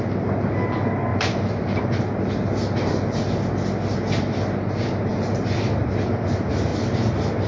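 Light scratching and rubbing of pens writing on paper over a steady low room hum, with a sharp click about one and a half seconds in and faint irregular ticks after it.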